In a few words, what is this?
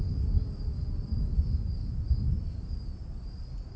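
thunder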